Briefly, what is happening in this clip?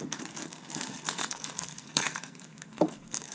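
Clear plastic packaging bag crinkling and rustling as hands unwrap a small black plastic accessory, with scattered clicks and taps throughout.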